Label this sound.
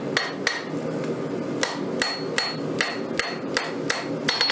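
hammer on anvil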